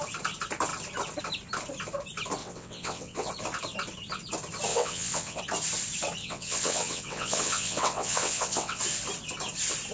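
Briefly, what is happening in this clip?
Chickens clucking and chicks peeping.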